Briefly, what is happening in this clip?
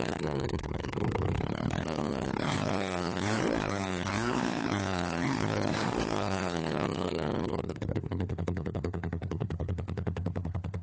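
Yamaha R15 V3's 155 cc single-cylinder engine revved again and again through an aftermarket exhaust, the revs rising and falling in repeated blips.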